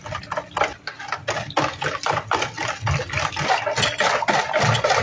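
A utensil stirring a large batch of yogurt, water and salt for cacık: quick, irregular clicking and scraping against the bowl, several strokes a second.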